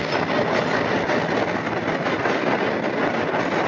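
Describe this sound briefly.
Freight train wagons rolling past at close range: a loud, steady rumble and clatter of steel wheels on rail.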